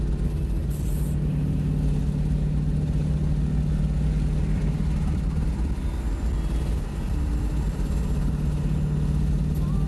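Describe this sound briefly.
Car driving on the road.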